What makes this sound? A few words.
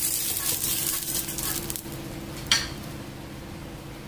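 frying food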